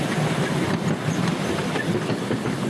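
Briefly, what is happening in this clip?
A 7¼-inch-gauge miniature railway train heard from aboard an open carriage.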